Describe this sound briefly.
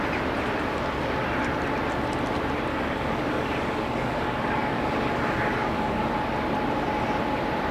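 Steady low rumble and drone of a large container ship passing on the river.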